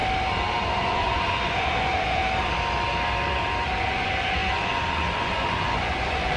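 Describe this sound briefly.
Boeing 737 jet engines running.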